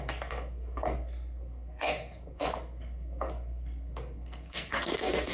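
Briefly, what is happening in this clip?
Drinking from a thin plastic water bottle.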